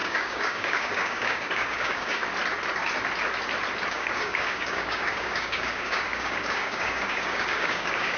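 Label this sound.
applause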